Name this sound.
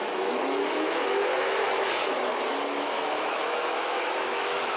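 drag racing car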